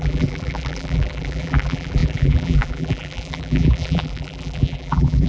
Sound effects > Vehicles
car idle engineoff windy
Car equipped with studded tyres, coming to a full stop from idle speed with the engine turning off, on an asphalt road. Recorded in an urban setting with windy conditions, in a near-zero temperature, using the default device microphone of a Samsung Galaxy S20+.
engineoff, car, idle